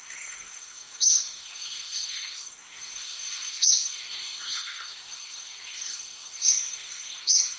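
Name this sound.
bird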